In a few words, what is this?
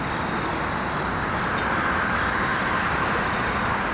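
vehicle noise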